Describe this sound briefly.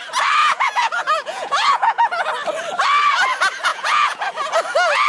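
Several people laughing in many short high-pitched bursts that overlap, with some shouting mixed in.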